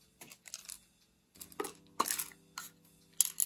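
Small screws and parts handled on a table: light, irregular clicks and taps, over a faint steady hum from about halfway through.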